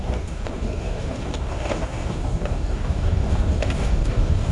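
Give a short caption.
Wind buffeting the microphone through an open vehicle window, over the low rumble of the vehicle rolling slowly along a rough dirt road.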